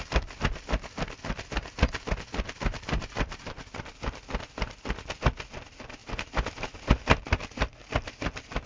Sound effects > Animals
WINGMisc-CU Bat Wings, Flapping Nicholas Judy TDC
Bat wings flapping. Simulated by me using an umbrella to flap open and close rapidly.
bat, foley, simulation, wings